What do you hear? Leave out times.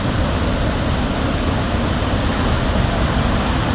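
Ocean surf breaking on the shore as a steady wash of noise, mixed with wind buffeting the microphone.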